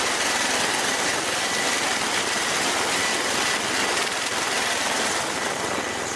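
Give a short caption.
CMV-22B Osprey tiltrotor's two turboshaft engines and proprotors running at high power, a loud steady rotor and turbine noise as it lifts off the deck and climbs away.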